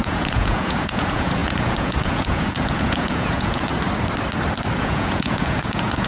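Wood campfire crackling, with frequent irregular sharp pops and snaps over a low steady rumble.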